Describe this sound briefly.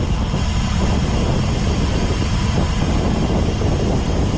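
Wind buffeting the microphone of a camera riding on a moving road bicycle.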